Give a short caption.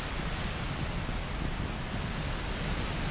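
Ocean surf washing steadily on the shore, with wind buffeting the microphone in low rumbles.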